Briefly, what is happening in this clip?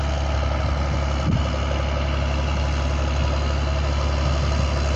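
Distant tractor engine running steadily as it pulls a plough, heard as a low, even drone. A few short low thumps come and go.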